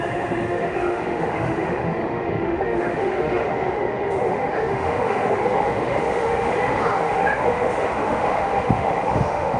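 JR Takasaki Line electric commuter train running along the station platform, a steady rumble of the moving cars with a motor hum, and wheels knocking over rail joints near the end as the last cars go by.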